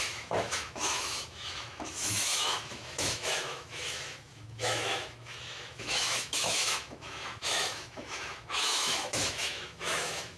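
A man breathing hard as he recovers from exertion, with a heavy breath every second or two. Four short sharp knocks come at roughly three-second intervals.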